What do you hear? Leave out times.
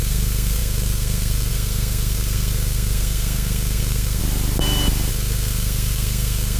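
Steady low drone of a Cessna 172's engine and propeller in the cabin at reduced cruise power, heard dull and muffled, with a faint thin high whine coming and going.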